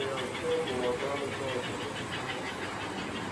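An electric model train running around its track: a steady whirring and clattering with a quick, even ticking, and voices faintly in the background.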